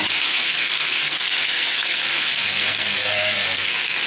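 Chicken satay skewers sizzling on a hot Teflon-coated grill pan, a steady frying hiss from the meat and marinade.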